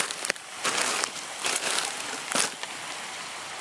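Irregular footsteps on a dry, leaf-strewn dirt trail, several short steps in the first three seconds, over the steady rush of a mountain creek.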